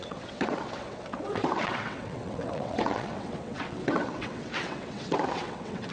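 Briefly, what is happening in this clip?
Tennis rally on a clay court.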